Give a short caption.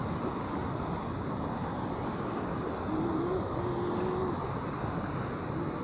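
Steady rush of turbulent water churning below a weir, with some wind on the microphone.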